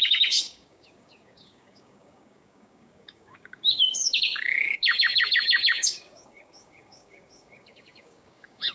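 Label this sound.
songbird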